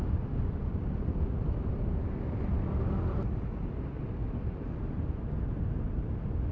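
Wind rumble on the microphone and motorcycle running noise while riding at highway speed: a steady low, dense roar.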